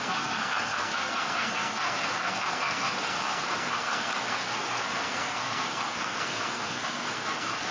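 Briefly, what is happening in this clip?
Several electric model railway trains running on the layout at once.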